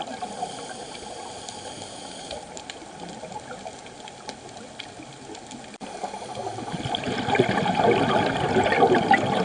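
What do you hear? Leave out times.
Scuba diver breathing through a regulator underwater.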